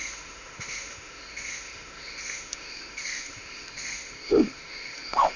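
Forest insects chirping in a faint, evenly repeating pulse, with two short loud sounds about a second apart near the end.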